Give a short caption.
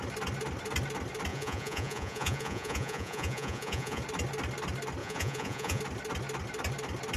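Small fishing boat's engine running under way, with a steady rapid pulsing beat.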